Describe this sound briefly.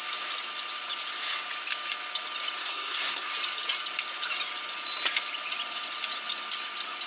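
A cloth wiping and rubbing over a car's body surface while cleaning with a spray-on waterless wash, a continuous scratchy rubbing full of small clicks.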